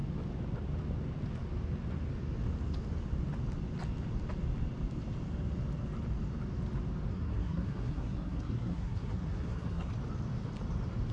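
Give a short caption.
Steady low rumbling wind and movement noise on a GoPro camera riding on a walking dog's harness, with a few faint clicks.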